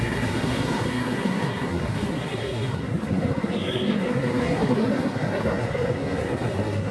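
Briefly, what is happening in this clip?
Street traffic: motor vehicles such as auto-rickshaws and motorcycles running and passing, as a steady rumble.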